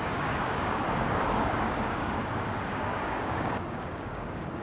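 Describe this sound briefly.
City street traffic heard from the sidewalk: a steady rush of road noise.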